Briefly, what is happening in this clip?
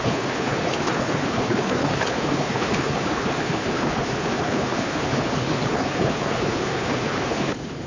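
Shallow rocky stream running, a steady rush of water.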